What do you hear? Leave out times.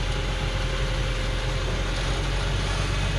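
Diesel engine of an old Thaco Forland log truck running slowly under a heavy load as it crawls down a steep dirt slope, a steady low rumble.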